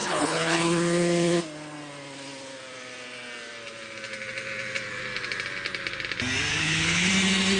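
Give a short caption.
1996 Yamaha YZ125's single-cylinder two-stroke engine revving.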